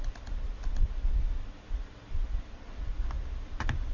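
Clicks from a computer: a quick run of clicks near the start, another about a second in, and a cluster near the end, over a steady low rumble.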